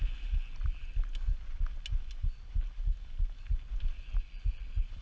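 Mountain bike descending a gravel trail, heard from a body-mounted action camera: irregular low thumps several times a second from wind buffeting and trail jolts on the camera, over a hiss of tyres on loose gravel, with a few sharp clicks from the bike.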